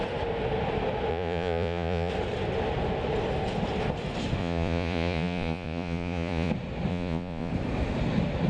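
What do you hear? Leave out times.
Trains passing through a station: an electric multiple unit runs by close at hand, and a freight train of covered hopper wagons rolls past with steady wheel clatter over the rail joints.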